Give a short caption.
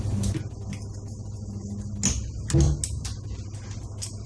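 Sharp metal clicks and cracks as locking pliers snap pieces off the spoke flange of an aluminium bicycle hub held in a bench vise.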